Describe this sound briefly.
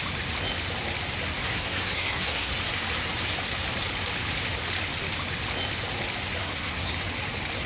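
Steady rush of running water from a small waterfall.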